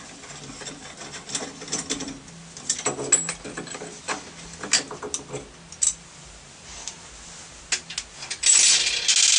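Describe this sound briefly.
Small metallic clicks and scrapes of a screwdriver turning out the screws of the metal plate on a Price Pfister shower valve, and of the plate being worked loose.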